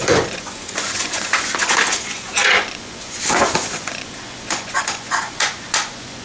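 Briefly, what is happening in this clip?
Paper carrier bag being handled on a heat press: a series of short rustles and crackles.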